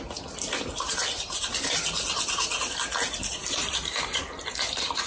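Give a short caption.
Toothbrush bristles scrubbing a dog's teeth, in faint, quick, irregular strokes with dog toothpaste.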